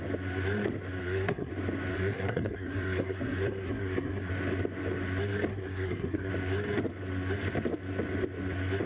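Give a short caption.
Racing powerboat's outboard motor running hard at high speed, with rushing water and spray and a few sharp thumps as the hull hits the waves.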